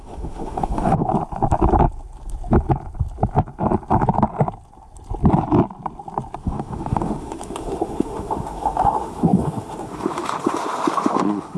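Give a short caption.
Underwater sound through a GoPro housing: small rocks rolling and clattering across the sea floor as the current and tide move them.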